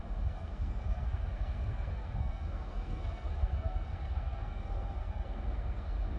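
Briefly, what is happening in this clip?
Diesel engine of heavy earthmoving machinery running steadily, with a strong low rumble.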